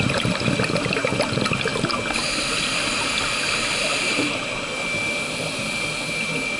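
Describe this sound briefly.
Scuba diver's regulator breathing heard underwater.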